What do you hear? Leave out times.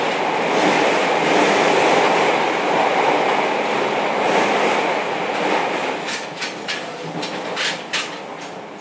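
Running sound of a JR Kyushu 303 series electric train heard inside the motor car.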